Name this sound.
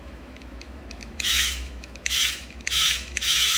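scraping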